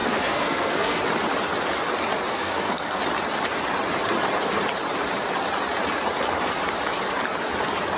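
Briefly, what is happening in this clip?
Steady rain falling and splashing on a wet surface, an even, unbroken hiss.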